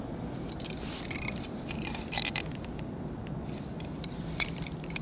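Small clicks, light rattles and scrapes of hands working a cheap ice-fishing reel and its line and bait feeder, with the line tangled, over a steady low background hum.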